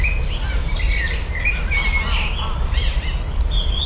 Moorlinse, Buch, Berlin - spring evening ambience /w S-Bahn
Moorlinse pond, late spring evening ambience, S-Bahn trains passing by very near
(Sony PCM D50, DPA4060)
Berlin, Germany, June 2020